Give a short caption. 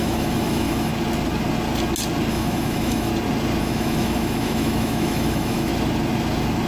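Steady background hum.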